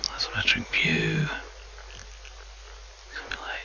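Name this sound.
voice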